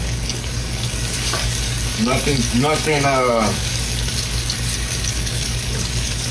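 Flour-dredged chicken wings frying in a skillet of hot vegetable oil: a steady sizzling hiss. A voice speaks briefly about two seconds in.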